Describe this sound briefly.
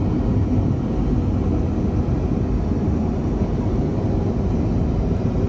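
Steady rumble and rush of an Airbus A330-200 cabin in flight, strongest in the low range.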